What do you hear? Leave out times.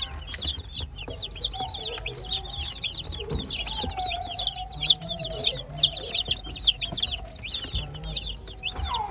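A flock of young chicks peeping without a break.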